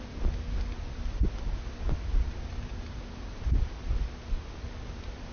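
Hands and a screwdriver working inside an opened HP ze4700 laptop: scattered dull knocks and taps on the plastic case and parts, the loudest about one and a half seconds in and again near four seconds, over a faint steady hum.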